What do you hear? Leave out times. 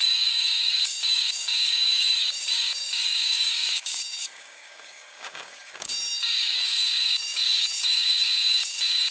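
Kärcher pressure washer spraying down a mud-caked dirt bike.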